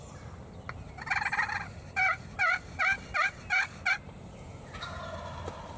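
Wild turkey calling: a short rattling burst, then a run of six loud, short, evenly spaced notes at about two and a half a second.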